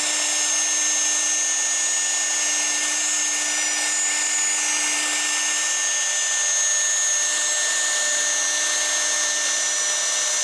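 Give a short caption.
Woodworking CNC router's spindle running at speed with a steady high whine, its bit cutting a profile into MDF with a continuous hiss.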